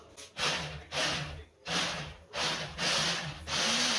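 Small electric mini chopper, a press-top motor head on a plastic bowl, blending mango pulp with milk and sugar: it runs in several short pulses with brief gaps, then runs steadily from about three and a half seconds in.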